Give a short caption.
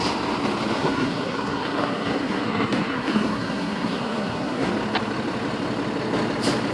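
A fire engine's diesel engine runs as the rig pulls out.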